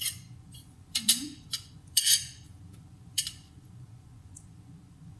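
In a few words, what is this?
cutlery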